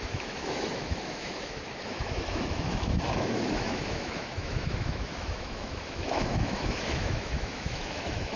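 Wind buffeting the microphone over the wash of the sea, with gusts swelling about two and a half seconds in and again later on.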